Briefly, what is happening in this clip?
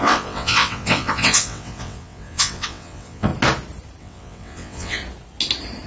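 Irregular light clicks and taps of a metal sunglasses frame and a small precision screwdriver being handled and set down on a plastic cutting board.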